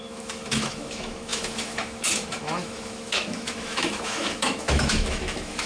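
Coffee machine humming steadily, with a run of clicks and knocks and a heavy thump about five seconds in, as its touchscreen reset/clean routine is started.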